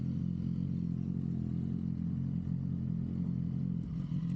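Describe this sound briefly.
Honda CB500 parallel-twin motorcycle engine running steadily under way, heard from on the bike.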